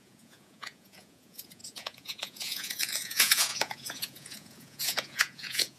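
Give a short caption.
Pieces of cardstock being handled and positioned by hand.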